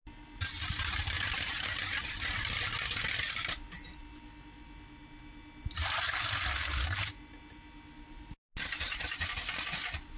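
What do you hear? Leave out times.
Egg and water being whisked in a stainless steel bowl.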